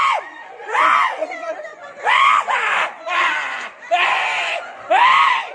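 A man screaming in a series of short, high-pitched cries, about one a second, as a needle goes into his upper arm: a man terrified of injections.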